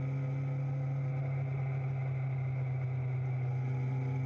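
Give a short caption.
Motorcycle engine running under way, heard close from a camera mounted on the bike.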